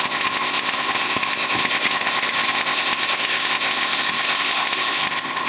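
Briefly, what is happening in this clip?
A drain-cleaning machine runs steadily with an even motor hum and a constant whine. It is clearing a grease clog from a sink drain line.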